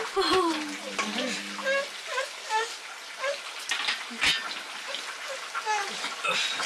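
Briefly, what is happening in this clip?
Cooking at an open wood fire: a steady hiss and sizzle with sharp clicks and knocks from the fire and pots, under soft, scattered voices.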